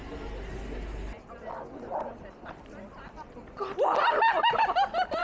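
Street hubbub with low traffic rumble that cuts off about a second in. About three and a half seconds in, a woman lets out a loud, high-pitched shriek of fright that turns into laughter, startled by a man disguised as a bush.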